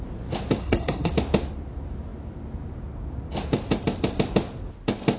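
Rapid knocking on a door: three quick bursts of raps, each about a second long, one near the start, one in the middle and one near the end.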